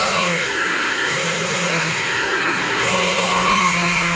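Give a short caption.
A 5-inch FPV quadcopter's brushless motors and propellers whining as it flies, heard from the onboard camera; the pitch swoops up and down constantly as the throttle is punched and eased through turns and dives.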